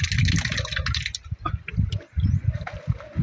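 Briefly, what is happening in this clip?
Sea water splashing and lapping around a small wooden outrigger boat.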